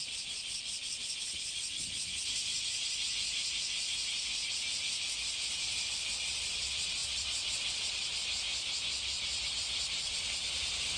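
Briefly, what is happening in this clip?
A chorus of summer cicadas singing steadily, high-pitched and fast-pulsing, over a low rumble.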